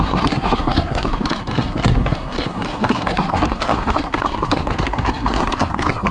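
Horses' hooves clip-clopping in a quick, dense run of hoofbeats, ridden horses walking out on a group ride.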